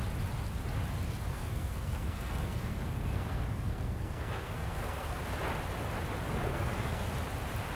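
Erupting volcano's lava fountain: a deep, steady rumble with a few brief louder bursts now and then.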